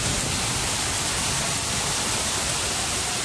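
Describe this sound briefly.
Heavy rain falling steadily: an even, dense hiss of rain on pavement and roofs, with runoff pouring from roof edges.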